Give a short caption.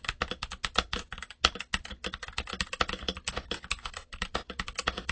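Fast, continuous typing on a Redragon K530 Pro budget mechanical keyboard fitted with switch pads, lubed Redragon Brown tactile switches and OEM-profile double-shot ABS keycaps: a dense, unbroken stream of keystrokes.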